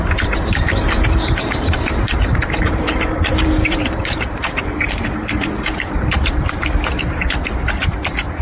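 Several puppies and their mother lapping milk together from a shallow metal pan: a fast, irregular patter of small wet licking clicks, many a second.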